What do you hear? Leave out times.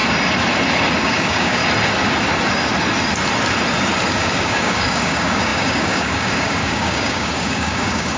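Freight train of tank wagons running past on the line below.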